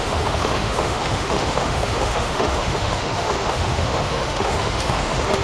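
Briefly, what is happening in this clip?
Steady rain falling on a wet paved street, an even hiss of drops with no single sound standing out.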